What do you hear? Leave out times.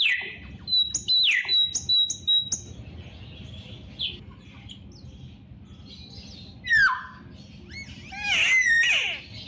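Caged raja perling (Sulawesi myna) calling actively.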